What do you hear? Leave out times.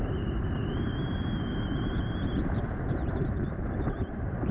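Wind rushing over the microphone on a moving electric bike, a steady low rumble mixed with traffic noise.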